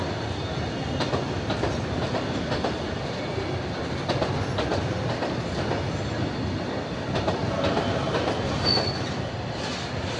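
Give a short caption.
Freight train of oil tank wagons rolling past at close range.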